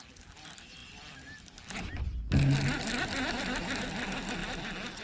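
Baitcasting reel cranked fast close to the microphone, a steady mechanical whirring that starts suddenly about halfway through, after a quieter stretch.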